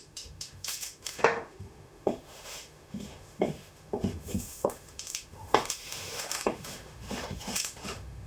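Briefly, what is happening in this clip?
Wooden spoon stirring crêpe batter in a bowl, with irregular clicks and knocks of the spoon against the side of the bowl.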